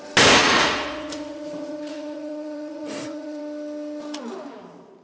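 A stack of paper books bursting under a 150-ton hydraulic press with one very loud crack, over the steady whine of the press's hydraulic pump. Smaller cracks and a second burst follow as the ram keeps pressing. Near the end the pump's whine falls in pitch and dies away.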